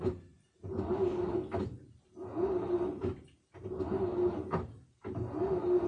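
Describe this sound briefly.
Samsung washing machine in its wash cycle.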